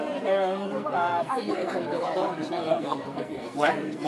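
Speech: people talking at close range, with crowd chatter behind.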